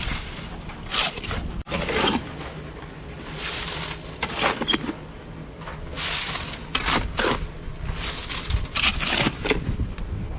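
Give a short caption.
Long-handled shovel scraping and scooping wet concrete and ramming it down into a block column's formwork.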